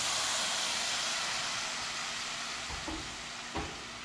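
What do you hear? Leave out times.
Hot water hitting vegetables frying in oil and butter in a stainless steel pot, hissing and sizzling loudly.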